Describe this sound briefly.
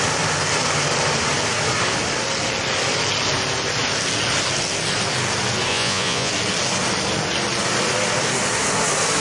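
A pack of dirt-track modified race cars at racing speed, their V8 engines blending into one dense, steady wash of engine noise that rises and falls only slightly as the field circles the track.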